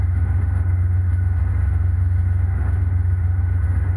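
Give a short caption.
Hughes 269B light helicopter heard from inside its cabin during takeoff and climb-out.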